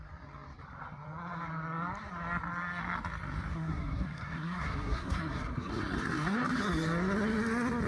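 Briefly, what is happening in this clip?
Rally car engine passing at speed, revving up and down through gear changes.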